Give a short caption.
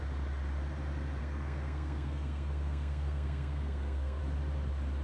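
Diesel power pack of a self-propelled modular transporter running steadily under load as the multi-axle trailer carries a barge hull, a deep engine drone with a steady hum above it.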